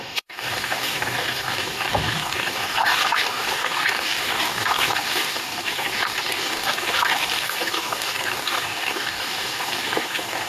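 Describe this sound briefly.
Water running from a pipe into a plastic basin, with hands splashing and sloshing in the water in irregular splashes.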